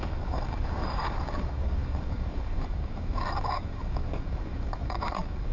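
A steady low rumble with a few faint rustles and light clicks, most of them in the second half. No gunshot is heard.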